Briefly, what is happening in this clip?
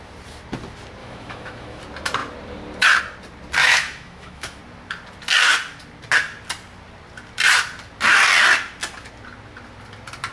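Clear packing tape being pulled off the roll and wrapped around a cardboard box.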